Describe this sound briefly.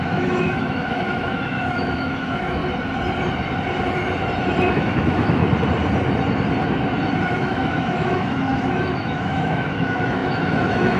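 Intermodal freight cars loaded with double-stack containers and trailers rolling past: a steady rumble of steel wheels on rail, with a high, steady whine held over it.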